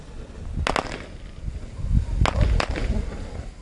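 Firework going off with four sharp cracking pops: a quick double crack about a second in, then two more cracks a third of a second apart about two and a half seconds in.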